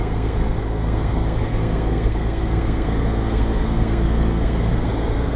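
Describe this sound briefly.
BMW R 1250 GS Adventure's boxer twin engine running under way, its note climbing several times as the bike accelerates, over a heavy rumble of wind on the bike-mounted camera's microphone.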